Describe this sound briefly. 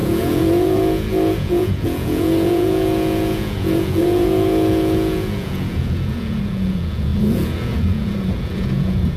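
Car engine heard from inside the cabin, its pitch repeatedly rising and falling as it revs up and drops back over a steady low rumble.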